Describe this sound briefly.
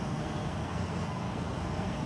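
Steady background noise: a low rumble with a faint hiss over it, unchanging throughout.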